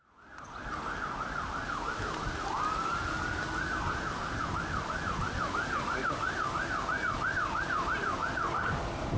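Fire engine siren sweeping quickly up and down, about three times a second, with one long rising wail held near the top about two and a half seconds in. It then goes back to the fast sweep and stops about a second before the end, over a low rumble and wind on the microphone.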